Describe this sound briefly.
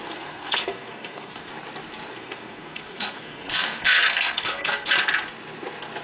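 Popcorn kernels popping inside an electric popcorn popper's clear plastic dome.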